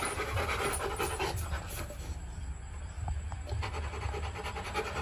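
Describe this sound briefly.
A Rottweiler panting steadily with its mouth open.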